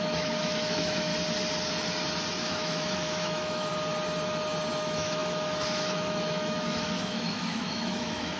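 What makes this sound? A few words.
shop vac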